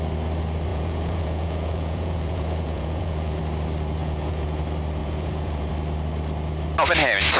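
Cessna 172's piston engine and propeller droning steadily in cruise, heard inside the cabin as a constant low hum.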